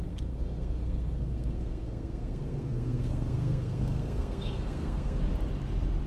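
A steady low rumble with a wavering low hum runs throughout, under faint small clicks of a kitten chewing rice. A brief high squeak sounds about four seconds in.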